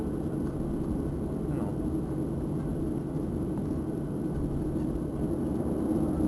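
Cabin noise of a Boeing 737-800 taxiing, heard at a window seat over the wing: a steady low rumble from its CFM56-7B turbofans and the airframe, with a thin high whine on top, growing a little louder near the end.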